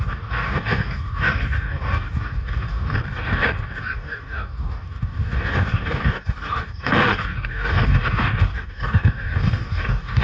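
Wind rumbling on a head-mounted camera microphone while a rock climber leads, with short breaths or grunts from the climber every second or two, the loudest about six and a half seconds in.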